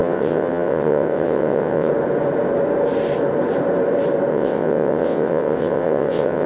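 TS8000 air/propane torch burning steadily into a Kaowool-lined brick furnace: a continuous rushing flame noise with scattered faint high ticks.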